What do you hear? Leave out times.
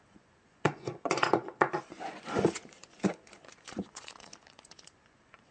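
Plastic packaging crinkling and rustling as it is handled, in two spells of crackle.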